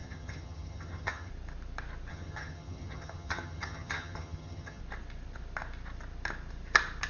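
Tarot cards being shuffled and handled: scattered soft flicks and taps of the cards, with a sharper snap about seven seconds in.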